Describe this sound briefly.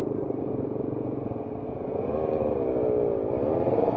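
Trail motorcycle engines ticking over steadily.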